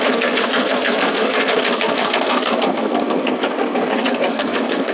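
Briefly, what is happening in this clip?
1968 Frigidaire Rollermatic top-loading washing machine agitating a tub of water with its Deep Action agitator: a steady, fast, rhythmic mechanical chatter mixed with churning water.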